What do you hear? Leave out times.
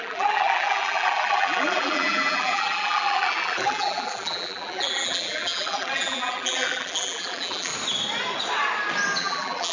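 A basketball being dribbled on a hardwood gym floor, with repeated sharp bounces, as voices of players and spectators echo in the gym.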